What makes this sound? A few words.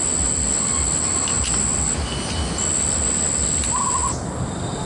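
ambience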